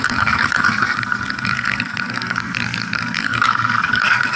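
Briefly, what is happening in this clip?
Bicycle riding over paving slabs on knobbly mountain-bike tyres, picked up by a camera mounted on the bike.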